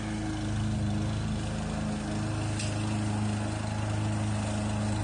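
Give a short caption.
Troy-Bilt TB200 walk-behind lawn mower running steadily while cutting grass.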